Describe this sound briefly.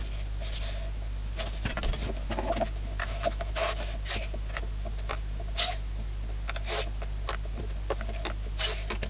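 A metal blade drawn across a sheet of card along a steel ruler: about ten short, faint scratching strokes at an uneven pace.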